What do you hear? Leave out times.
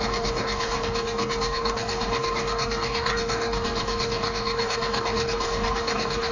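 Steady machine hum with a constant mid-pitched tone over even noise and a fast, even pulse, unchanging throughout.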